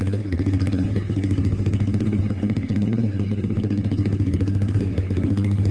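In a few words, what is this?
motorcycle engine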